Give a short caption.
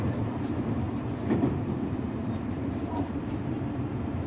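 Cabin running noise of a Tobu 500 series Revaty limited-express train, a steady low rumble that gradually eases as the train slows for its next stop.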